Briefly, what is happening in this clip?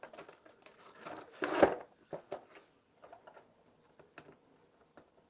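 Cardboard box and plastic packaging of a toy horse set rustling and crinkling as it is handled and opened.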